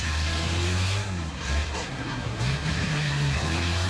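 Off-road prototype 4x4 buggy's engine revving hard up and down under load as its wheels spin and churn through deep mud, with a rising rev about two-thirds of the way through.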